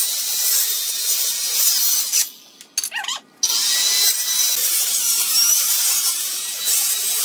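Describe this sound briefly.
Handheld circular saw cutting through the wooden slats of a pallet, a steady harsh sawing noise.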